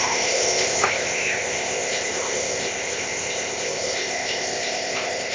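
Milking machine's vacuum pump unit running steadily: a constant motor hum with a regular fast pulsing beat underneath.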